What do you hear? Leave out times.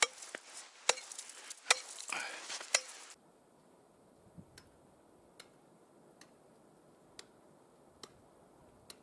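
Ice being chopped open in a dug-out ice hole on a frozen lake with a hand tool.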